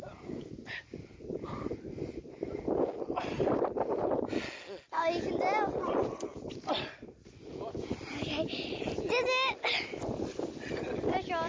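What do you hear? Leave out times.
Steady low rumbling noise.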